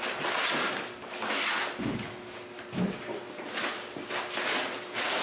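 White foam packing blocks being pulled and slid off a plastic-wrapped unit, with the plastic wrap crinkling; several rustling, scraping strokes.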